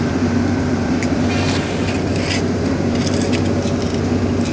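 Steady hum of hoist-furnace machinery with scattered light metallic clinks and rattles from the steel basket of charcoal briquettes hanging on the hoist hook. The sound cuts off suddenly near the end.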